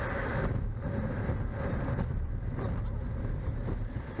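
A car driving on a paved road, heard from inside the car: a steady rumble of engine and tyres, with some wind noise.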